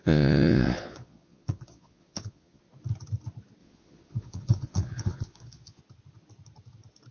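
Typing on a computer keyboard: scattered key clicks in short clusters. Near the start there is a brief, louder wordless hum from a man's voice.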